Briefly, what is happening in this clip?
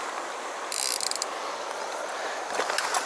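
Fly reel's click-and-pawl ratchet.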